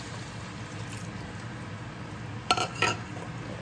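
Milk pouring into a hot enamelled cast-iron pot of bacon, onions and mushrooms, sizzling steadily. Two brief sharp clinks come near the end.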